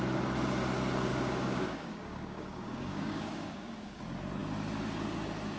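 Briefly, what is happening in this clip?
JCB 3DX backhoe loader's diesel engine running.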